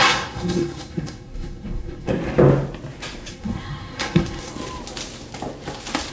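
Plastic shrink-wrap crinkling and tearing as it is pulled off a cardboard booster box, in irregular sharp crackles and rustles.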